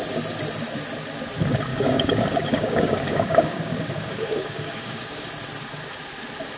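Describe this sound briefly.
Scuba diver breathing through a regulator underwater.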